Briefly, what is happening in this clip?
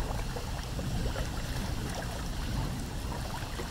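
Night thunderstorm over a river: a steady low rumble with a light crackly wash of water on top.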